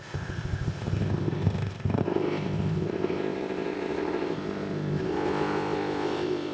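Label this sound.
motorcycle exhaust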